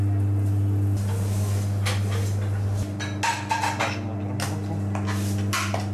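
A string of knocks and clatters as a metal funnel for piping ćevapi is handled and set down on a kitchen counter, thickest about three and a half seconds in, over a steady low hum.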